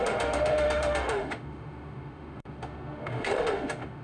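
Kenmore electric sewing machine stitching in short runs on the foot pedal. The motor whines up, holds a steady pitch under fast, even needle clatter for about a second and a half, then winds down. A second, shorter burst comes near the end.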